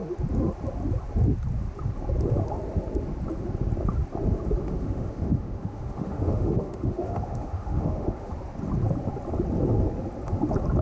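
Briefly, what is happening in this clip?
Underwater rumble and sloshing of rough, choppy sea water against a camera held below the surface, dense and muffled.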